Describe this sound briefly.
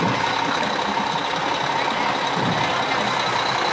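A vehicle engine running, with a steady high whine over it.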